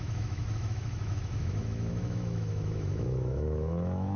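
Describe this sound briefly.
Motorcycle engine pulling through the gears: its pitch climbs and drops back at each shift, several times in a row, over wind noise on the microphone.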